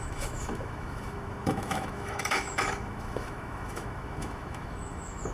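A few sharp knocks and clicks, the loudest pair about two seconds in, over a quiet background.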